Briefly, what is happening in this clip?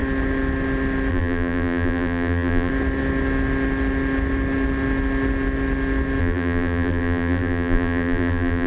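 Electric motor and propeller of a TBS Caipirinha FPV flying wing, recorded onboard, running at a steady cruising throttle. It is a steady whine whose pitch barely changes, over a low rumble of wind buffeting the camera.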